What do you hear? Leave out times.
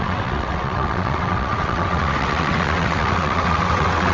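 Historic Scania trucks' engines running as the trucks drive past one after another.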